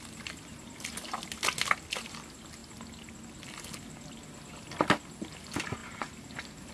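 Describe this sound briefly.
Hands digging and groping through wet mud and shallow water while feeling for eels in their hole.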